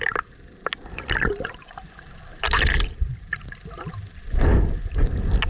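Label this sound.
water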